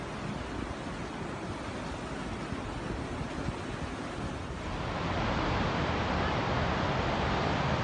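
Steady rush of flowing river water. A little past halfway it cuts to a louder, fuller rush of turbulent whitewater rapids.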